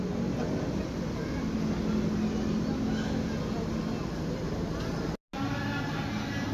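Bus engines idling with a steady low rumble under the chatter of a waiting crowd. The sound drops out for an instant about five seconds in.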